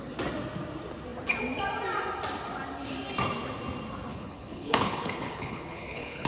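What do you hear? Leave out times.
Doubles badminton rally in a large echoing hall.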